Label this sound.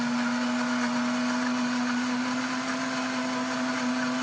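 blender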